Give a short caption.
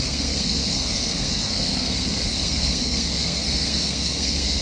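Cicadas singing in a steady, unbroken high chorus.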